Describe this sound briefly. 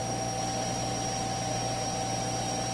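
CNC router running: a steady high whine from the spindle over an even machine rush.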